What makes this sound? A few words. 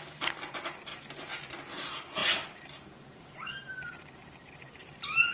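kitten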